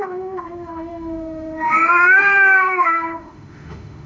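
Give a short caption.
Grey cat meowing in long, drawn-out calls, several in a row with short pauses between, the pitch bending up and down within each call.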